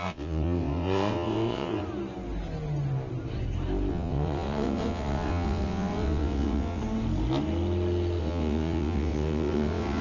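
Modified car engines revving hard through loud exhausts while drifting on dirt, the pitch climbing and falling again and again. There is a sudden brief drop about half a second in.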